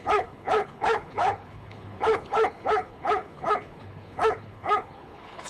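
A dog barking over and over, loud high-pitched yaps about three a second, in short runs with brief pauses between them.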